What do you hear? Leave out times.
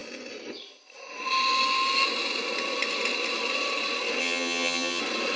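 Scattered handling clicks and knocks.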